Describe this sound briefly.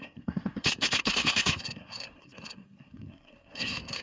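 Paintball marker firing rapid strings of shots close up.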